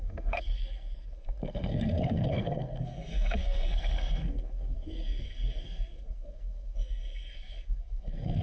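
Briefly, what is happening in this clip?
Scuba diver breathing through a regulator underwater.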